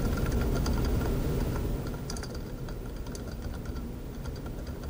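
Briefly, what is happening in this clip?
Computer keyboard typing, faint, in short bursts of keystrokes with pauses between them.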